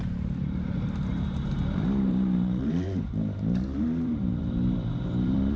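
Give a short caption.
An off-road vehicle's engine revving up and down again and again while it is driven along a rough dirt trail.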